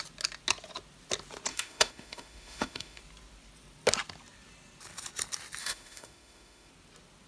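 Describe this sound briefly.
Light kitchen handling sounds: scattered clicks, taps and short rustles as grapes are picked off their stem and a wooden spoon scoops blueberries from a glass container into a ceramic ramekin of yogurt.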